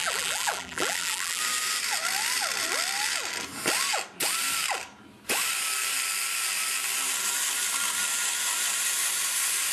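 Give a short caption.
Die grinder with a double cross-cut carbide burr cutting metal in the exhaust bowl of a small-block Chevy cylinder head.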